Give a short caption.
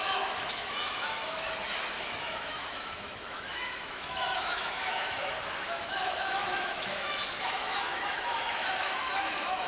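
Gym game sound during live basketball play: a basketball dribbled on the hardwood under the steady murmur of crowd voices.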